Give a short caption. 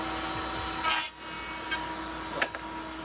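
Shop dust collector running steadily with a constant whine.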